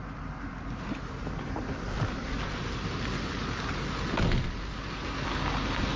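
Pickup truck engine running as the truck approaches slowly over a dirt and gravel lot, its low rumble growing louder. A single sharp thump about four and a half seconds in.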